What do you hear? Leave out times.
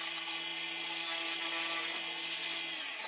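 Wood lathe spinning a cherry bowl blank while a gouge cuts it, a loud, dense scraping hiss of shavings.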